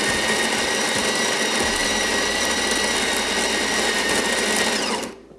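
Built-in conical burr grinder of a De'Longhi La Specialista Maestro espresso machine grinding coffee beans into the portafilter: a steady motor whir with a high whine that cuts off about four and a half seconds in, when the set dose is ground.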